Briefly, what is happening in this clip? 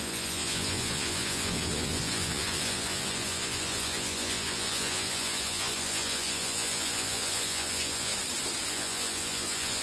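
Heavy rain pouring down in a thunderstorm, a steady dense hiss.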